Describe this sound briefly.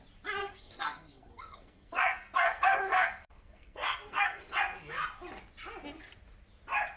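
Yorkshire terrier barking in several bursts of quick, high yaps, with short quiet spells between.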